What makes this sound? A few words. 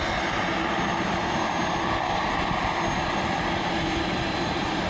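jet engine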